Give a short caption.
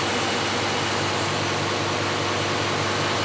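Loud, steady engine-room din of large diesel engines running.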